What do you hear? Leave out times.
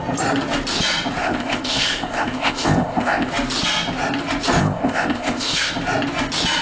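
1911 Deutz E3 stationary gas engine with a horizontal cylinder running steadily, a dense clatter of valve gear and ignition clicks over a low hum.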